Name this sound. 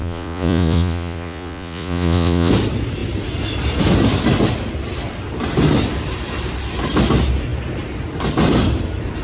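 freight train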